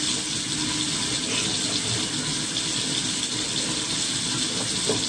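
Steady rushing hiss of water in a sewer drain line, even and unbroken.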